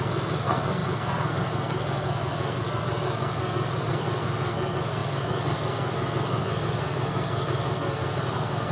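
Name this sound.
diesel locomotive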